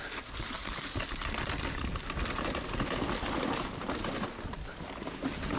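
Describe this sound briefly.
Mountain bike riding fast down a dirt forest trail: wind rushing over the camera microphone, tyres rolling over dirt and roots, and the bike rattling and knocking over the bumps.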